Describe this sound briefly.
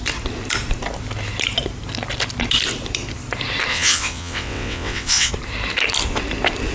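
Close-miked wet mouth sounds of fingers being sucked and licked: irregular smacks, slurps and pops.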